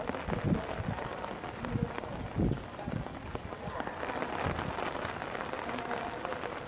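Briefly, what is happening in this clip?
Heavy rain pouring steadily onto hard surfaces.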